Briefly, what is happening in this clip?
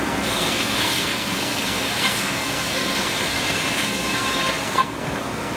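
Frick 0-C circular sawmill running steadily, its large head-saw blade spinning.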